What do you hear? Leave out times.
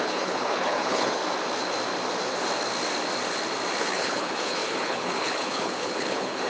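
Dash 8 Q400's Pratt & Whitney PW150A turboprop engines running at low power with the propellers turning.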